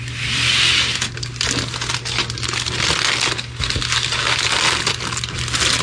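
Plastic packaging crinkling and rustling as it is handled, in uneven crackly spells that swell and fade.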